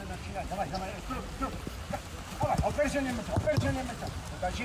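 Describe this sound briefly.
Footballs being kicked on a grass pitch.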